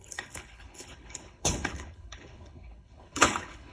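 Scattered sharp clicks and knocks of metal parts being handled on a bare engine block during teardown, the two loudest knocks about a second and a half apart near the middle.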